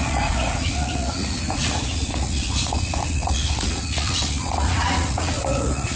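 Rabbits crunching pellet feed from a clay bowl: a run of small, sharp, irregular clicks, thickest in the middle and again near the end, over a steady low hum.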